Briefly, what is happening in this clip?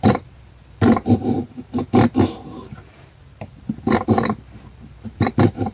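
A small homemade bullet-casing chisel cutting into a strip of wood by hand, peeling off curled shavings.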